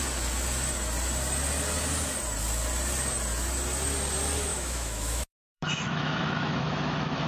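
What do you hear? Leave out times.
Heavy diesel truck engines running steadily, in three separate clips cut one after another.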